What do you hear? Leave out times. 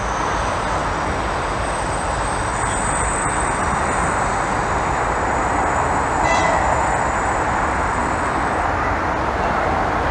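Stadler FLIRT electric multiple unit approaching on the rails, a steady running noise that grows slowly louder.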